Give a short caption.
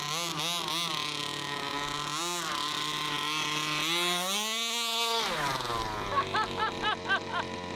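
36cc petrol engine of a large-scale RC buggy revving up and down as it is driven.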